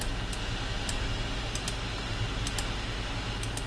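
Computer mouse clicking: about eight sharp clicks, several in quick pairs, at irregular intervals over a low steady hum.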